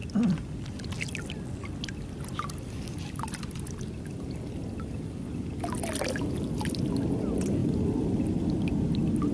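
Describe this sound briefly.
Water lapping and sloshing.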